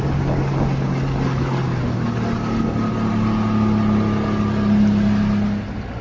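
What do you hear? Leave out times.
Outboard motor running at cruising speed behind a small boat, with rushing wake water.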